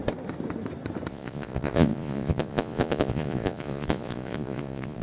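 Aerial fireworks shells launching and bursting close overhead: a rapid, irregular string of bangs and crackling, with a loud bang about two seconds in and another near the end.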